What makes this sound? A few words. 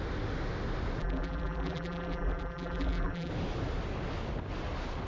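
wind noise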